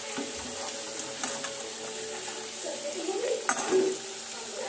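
Puris deep-frying in hot refined oil in a kadhai: a steady sizzle, with a couple of sharp clicks about one and a half seconds in and again near the end.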